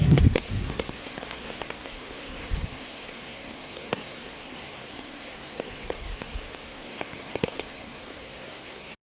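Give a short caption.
Steady rain falling, with scattered single drops ticking sharply over the hiss.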